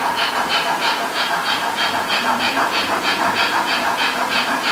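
A man doing a diaphragm panting exercise for singers' breath control: quick, even, dog-like breaths in and out through an open mouth, about four to five a second, driven by the belly.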